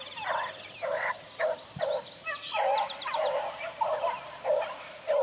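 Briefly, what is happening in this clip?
A pack of beagles baying.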